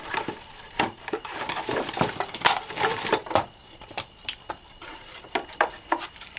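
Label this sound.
sticks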